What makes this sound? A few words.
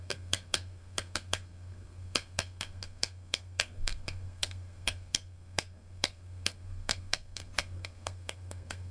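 screwdriver and pencil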